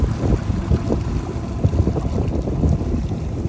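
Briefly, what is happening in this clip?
Fishing boat under way on a lake, driven by a 60 hp Tohatsu outboard, with wind buffeting the microphone in irregular gusts over the motor's steady low running sound.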